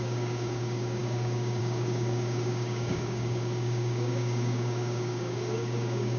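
Steady low hum over a soft hiss: room background noise, with one faint knock about three seconds in.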